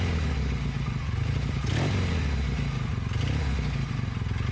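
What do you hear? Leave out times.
1962 Norton 650SS's 650 cc parallel-twin engine being kick-started: a few knocks of kicking.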